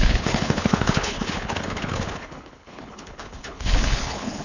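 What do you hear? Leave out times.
Automatic gunfire in two long rapid bursts.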